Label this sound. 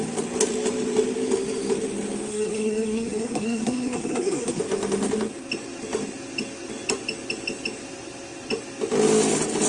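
sewing machine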